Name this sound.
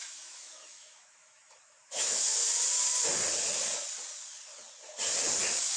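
electric drill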